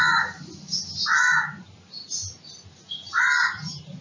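Bird calls: three loud calls about a second apart, each lasting about half a second, over fainter high chirping.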